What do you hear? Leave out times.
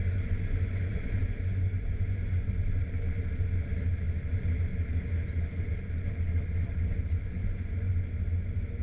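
Porsche 996 Turbo's twin-turbo flat-six and road noise heard from inside the cabin while lapping a racetrack: a steady low rumble throughout.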